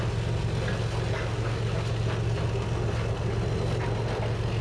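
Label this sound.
engine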